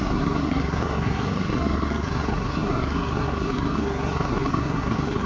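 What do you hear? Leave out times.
Snowblower engine running steadily under load while it throws a stream of snow out of the chute.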